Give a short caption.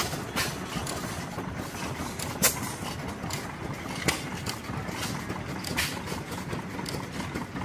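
Antique stationary gas engines running.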